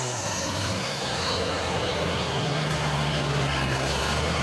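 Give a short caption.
Turbocharged diesel engine of an International 706 pulling tractor running flat out under load on the sled, with a high turbo whistle above the engine note.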